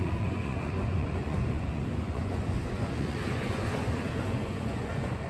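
Keihan 7000 series electric train pulling out of a station past the platform: a steady rumble of wheels on rails, with a faint motor whine that fades after about a second.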